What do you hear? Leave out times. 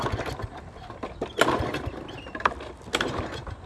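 Walk-behind lawn mower's recoil starter being pulled several times, each pull a short rattling whir, without the engine catching; the owner suspects the tank is out of gas.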